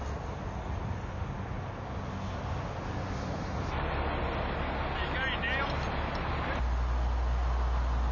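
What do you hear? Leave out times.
Steady road-traffic noise from a busy freeway, followed after several abrupt cuts by a steady low outdoor rumble.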